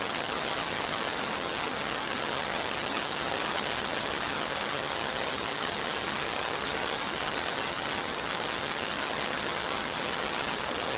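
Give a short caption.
Large tiered waterfall heard close up from the base of one tier: a loud, steady rush of falling water crashing onto rock.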